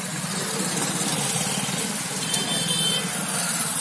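Bus diesel engine running steadily, with road and cabin noise, and a short high-pitched tone a little past halfway.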